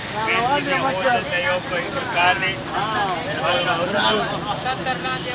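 Men talking back and forth, over steady background noise.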